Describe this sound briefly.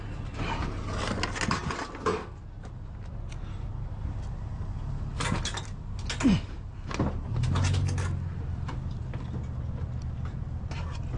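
Clunks, knocks and scrapes of a metal GE electric range being shifted and lifted.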